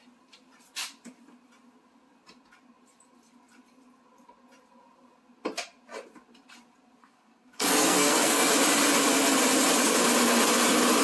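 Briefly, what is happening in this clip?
Countertop push-button blender running, loaded with red lentils, tomato, onion and bell pepper being ground into a thick batter.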